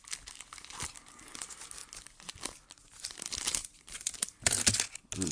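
Foil trading-card packs crinkling and rustling as they are picked up and moved by hand, in uneven spells of crackling, loudest about four seconds in.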